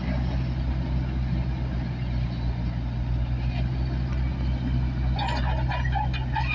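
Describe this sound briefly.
Diesel engine of a Tata Hitachi backhoe loader running steadily under work, with the clatter of crushed stone as the front bucket scoops from the pile and tips into a truck.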